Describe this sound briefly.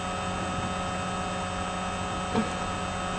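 Steady electrical hum and hiss from the recording setup.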